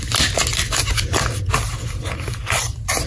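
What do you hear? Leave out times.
Sealed foil Pokémon Rebel Clash booster packs crinkling and crackling as a stack of them is shuffled by hand, in quick, irregular rustles and clicks.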